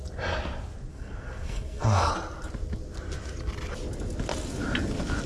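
A mountain biker breathing hard, with heavy sighing exhales about half a second in and just after two seconds, over a steady low rumble of riding noise and a few sharp clicks near the end.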